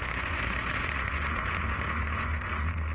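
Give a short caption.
Fixed-wing UAV's engine and propeller running steadily in cruise flight, heard from a camera on the airframe: an even low hum with a hiss of rushing air over it.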